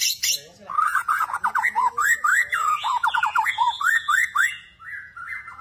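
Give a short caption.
Bornean white-rumped shama (murai batu) singing in its cage.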